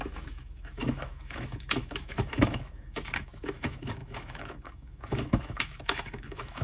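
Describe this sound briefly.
Photocards and plastic sleeves being handled in a binder: irregular light clicks and taps with crinkling of plastic.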